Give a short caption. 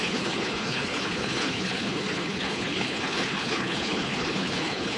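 Freight train of flatcars loaded with wind turbine blades rolling steadily past, a continuous rumble and clatter of wheels on rails.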